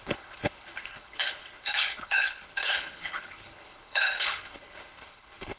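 A spoon stirring a casserole mixture in a ceramic baking dish, knocking and clinking against the dish. There are about six sharp, ringing clinks at uneven intervals, the loudest about halfway and two-thirds of the way through.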